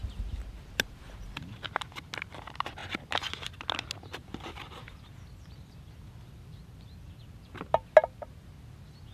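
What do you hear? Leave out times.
A tiny folding pack-away gas camping stove being unfolded, with light metallic clicks and rustling.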